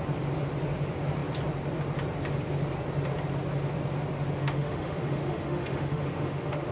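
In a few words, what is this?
brake parts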